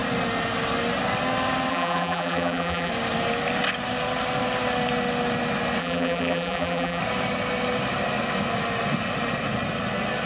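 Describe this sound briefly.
Holmer T4-30 self-propelled sugar beet harvester running with a steady, loud machine drone.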